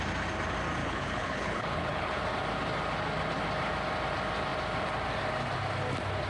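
A motor vehicle running: a steady engine hum with even road noise, and a couple of faint clicks near the end.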